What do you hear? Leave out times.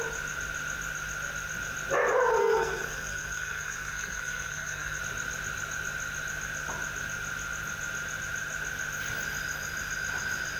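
A dog barking now and then, in single barks and short runs of two or three, over a steady high insect drone like crickets.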